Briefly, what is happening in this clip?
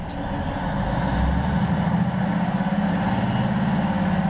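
Class 156 diesel multiple unit's Cummins diesel engine pulling away under power, heard from inside the carriage.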